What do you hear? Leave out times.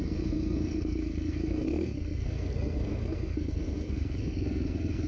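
Off-road trail motorcycle engines running loud and fairly steady under load, with a few sharp clicks and some clatter.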